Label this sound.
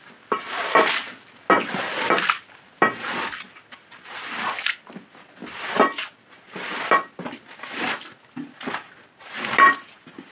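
hose spray; scraper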